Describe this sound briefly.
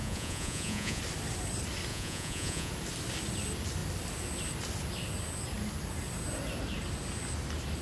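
Insects chirping.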